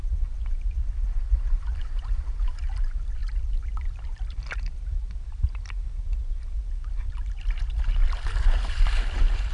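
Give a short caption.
A border collie swimming, heard from a camera on its back: water sloshing and splashing with a steady low rumble.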